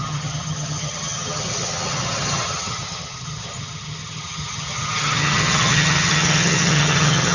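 An engine running with a steady low hum, growing louder about five and a half seconds in.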